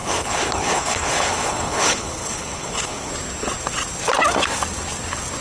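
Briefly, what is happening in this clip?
A cat pawing and brushing against the camera and its strap right at the microphone: scattered rustles and light knocks.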